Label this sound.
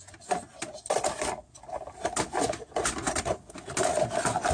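plastic housing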